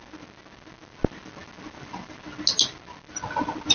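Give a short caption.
Three quick double-clicks of a computer mouse.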